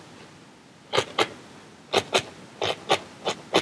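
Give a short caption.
A barbed felting needle stabs again and again through wool into a foam felting pad.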